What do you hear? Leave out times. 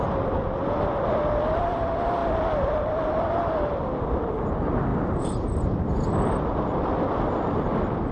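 Steady, heavy wind noise on the camera microphone from the airflow of a tandem paraglider in flight, with a faint, wavering whistle running through it.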